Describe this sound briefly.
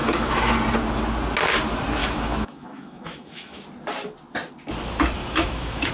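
Irregular clicks, taps and light rattles of small metal parts, cable and tools being handled while working on a carbon mountain bike frame in a bike stand.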